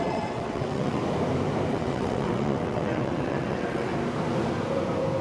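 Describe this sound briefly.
700 series Shinkansen pulling into the platform, its cars rushing past with a dense, steady rolling noise as it slows.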